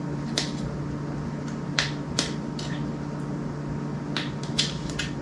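Small hand tools and metal parts of an Asus Zenfone being disassembled, giving about seven faint, sharp clicks at uneven intervals over a low steady hum.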